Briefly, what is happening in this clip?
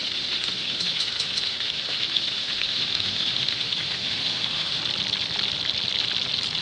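Pieces of snakehead fish deep-frying in a wok of hot oil: a steady crackling sizzle.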